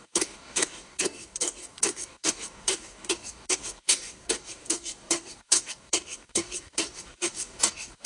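A steel tamping rod being stroked up and down in fresh concrete inside a metal measuring bucket, each stroke giving a short knock, about two to three a second. This is rodding to consolidate the concrete so it fills all the corners of the bucket.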